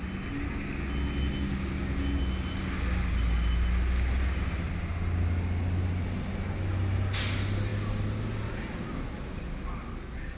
中山區圓山里, Taipei City - MRT train sounds
MRT train sounds, Aircraft flying through, Traffic Sound